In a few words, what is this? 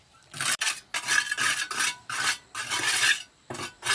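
scraping tool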